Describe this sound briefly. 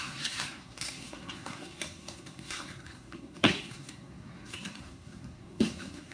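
Small squares of card and paper rustling and shuffling as hands sort and stack them, with scattered light taps and knocks against the table.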